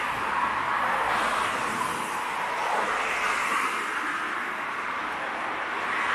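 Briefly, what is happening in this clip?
Steady road traffic.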